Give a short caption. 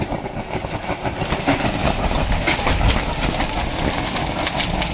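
Thermite charge reacting in a crucible over a rail joint, the aluminothermic rail-welding reaction: a dense rushing hiss full of sharp crackles and pops.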